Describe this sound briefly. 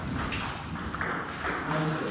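Table tennis rallies: the ball clicking off rubber-faced bats and bouncing on the table in quick ticks, with breaks between points.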